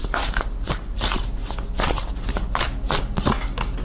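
A deck of oracle cards being shuffled by hand, a quick irregular run of card snaps at about four a second.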